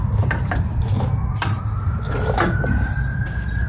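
An emergency-vehicle siren wails in the background, its pitch sliding slowly down, then up, then down again. A few sharp clicks and knocks come through over it.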